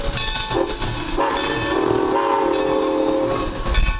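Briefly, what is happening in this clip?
Steam locomotive whistle sounding a chord in several blasts.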